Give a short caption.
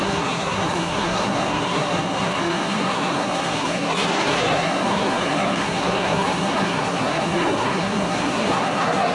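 Fire engines running steadily at a fire scene, a constant engine drone with a low hum.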